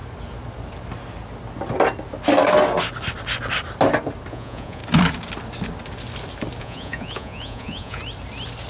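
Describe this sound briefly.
A soffit board being pried loose from the eaves with a flat metal hive tool.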